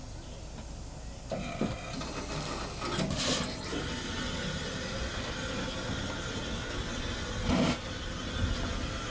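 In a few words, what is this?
steam locomotive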